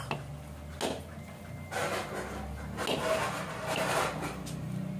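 Husked coconut being struck against the edge of a stone doorstep to crack it open: a few sharp knocks a second or two apart, with cloth rustling between them.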